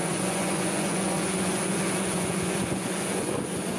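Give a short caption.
DJI S1000 octocopter's electric motors and propellers running steadily in flight: a loud, even hum with a thin high whine above it, its higher tones shifting slightly in pitch now and then as the drone moves.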